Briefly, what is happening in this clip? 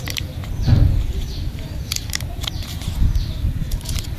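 Lollipop wrapper crinkling and crackling in irregular bursts as it is peeled open by hand, over a steady low rumble.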